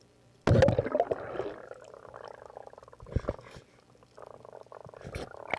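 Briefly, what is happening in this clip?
Underwater sounds heard through a camera housing on a night dive.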